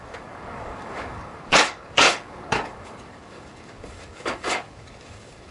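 Wooden window-sash pieces knocking together and against the bench as they are handled and fitted. Two loud, sharp wooden knocks come about half a second apart a couple of seconds in, then a softer one, a lighter pair about halfway through the second half, and one more at the very end.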